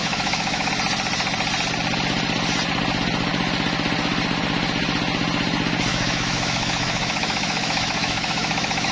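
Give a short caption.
Homemade bench circular saw running steadily and ripping wooden planks, its cutting sound brightening and easing off several times as boards pass through the blade.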